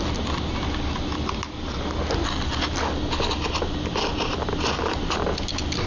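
Small craft knife blade cutting and scraping along the edge of a carbon fiber skate shell, trimming the lining flush: a run of short, dry scratching strokes and clicks, coming more often in the second half.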